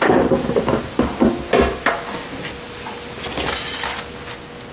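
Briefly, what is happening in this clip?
Batter hissing on the hot plates of a waffle iron, with scattered sharp clicks, taps and clinks of utensils and cookware.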